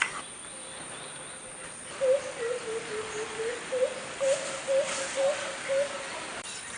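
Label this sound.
chewing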